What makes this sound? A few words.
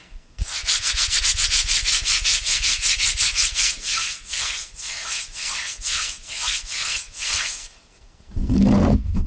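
mic scratching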